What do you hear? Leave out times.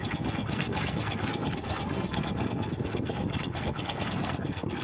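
Small fishing boat's engine running steadily.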